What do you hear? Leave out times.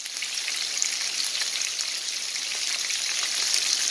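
Pork steaks frying in oil in a nonstick pan: a steady sizzling hiss with fine crackling pops throughout.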